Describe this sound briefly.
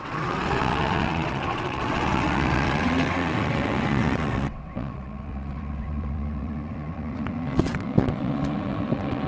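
Side-loader garbage truck working a row of wheelie bins: the engine runs and revs as the hydraulic arm lifts and tips bins, with knocks and bangs of bins and metal.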